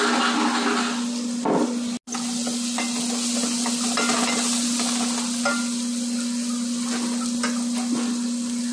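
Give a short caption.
Chopped aromatics and spices sizzling as they fry in oil in a nonstick saucepan. A wooden spoon stirs, scrapes and taps against the pan and spice jar now and then.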